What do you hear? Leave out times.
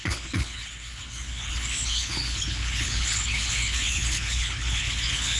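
A large flock of birds perched in bare trees, chattering with many overlapping calls that build gradually in loudness.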